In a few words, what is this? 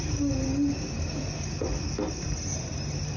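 cooking pan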